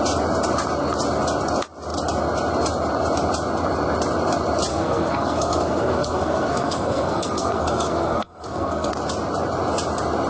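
CP Rail SD40-2 diesel locomotives, with their 16-cylinder EMD 645 engines, hauling a freight train past at slow speed. Their engines and rolling wheels make a steady, dense rumble, with many sharp ticks over it. Twice, about two seconds in and again near the end, the sound cuts out abruptly and swells back.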